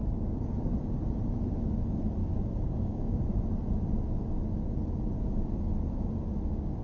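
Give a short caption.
Steady road and engine noise heard inside a moving car's cabin: an even low rumble of tyres and engine at cruising speed.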